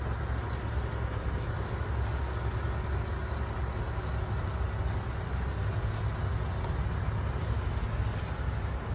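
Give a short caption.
Scania R730 heavy-haulage tractor unit's V8 diesel engine running steadily at low revs as the truck pulls a loaded low-loader slowly past.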